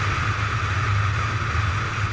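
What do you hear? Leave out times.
McLaren 570GT cruising at steady highway speed: an even drone of engine, tyre and wind noise with no change in pace.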